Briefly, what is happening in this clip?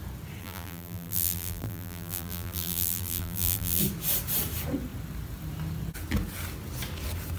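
Bread dough being divided with a plastic scraper and rounded by hand on a silicone baking mat.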